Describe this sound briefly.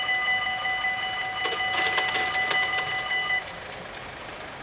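Dutch level crossing bells ringing steadily while the half-barriers lower.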